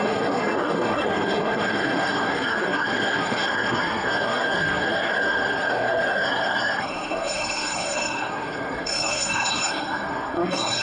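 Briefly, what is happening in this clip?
Children's miniature ride-on train running along its track with a steady rumble and clatter of wheels.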